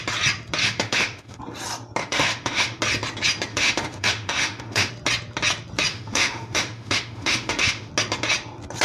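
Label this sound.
spoon and saucepan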